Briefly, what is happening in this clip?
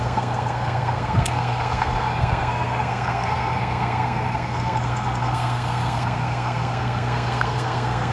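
Case IH 2388 combine harvester running steadily as it cuts oilseed rape: an even drone of its diesel engine and threshing machinery.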